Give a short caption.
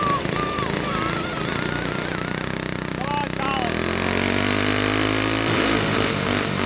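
Small single-cylinder off-road go-kart engines running hard against each other in a tug of war on a tow strap, rear tires spinning in sand.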